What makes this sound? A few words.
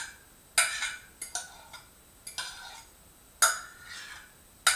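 utensil on plate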